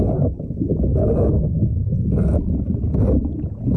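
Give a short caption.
Underwater sound of a diver scraping shell growth off a timber boat hull.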